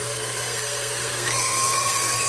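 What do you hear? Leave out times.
Heavy cream poured faintly into a stainless steel mixing bowl.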